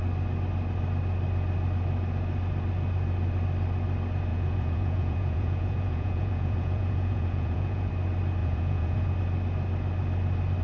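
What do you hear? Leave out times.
Semi truck's diesel engine idling steadily, heard from inside the cab, with a constant deep hum and a faint high whine.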